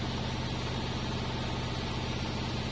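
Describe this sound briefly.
Band sawmill running with a steady drone as its blade saws lengthwise through a durian log, taking off a slab.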